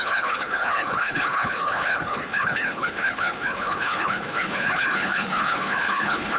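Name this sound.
goose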